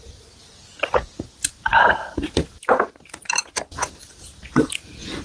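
A person chewing and crunching food close to the microphone: quiet at first, then from about a second and a half in a run of irregular wet clicks and crunches.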